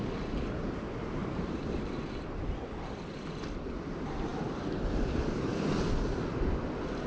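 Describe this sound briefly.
Ocean surf washing against jetty rocks, a steady rushing sound with small swells, mixed with wind buffeting the microphone.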